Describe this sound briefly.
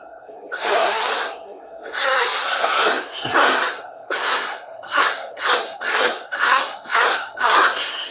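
Steel plastering trowel scraping and spreading plaster over fiberglass mesh on a wall, embedding the mesh as a base for Marmorino plaster. A few long swishing strokes.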